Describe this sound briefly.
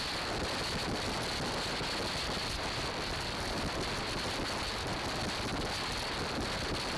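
Wind buffeting the microphone over the wheels of a kite buggy rolling across a shingle beach.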